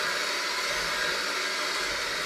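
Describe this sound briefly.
Electric hand mixer running steadily with a whirring motor, its beaters churning a crumbly flour dough in a stainless steel bowl.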